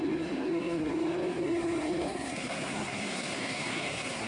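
Steady running noise of workshop machinery with a constant hum, which weakens from about halfway through and comes back near the end.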